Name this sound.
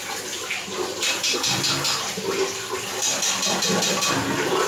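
water splashing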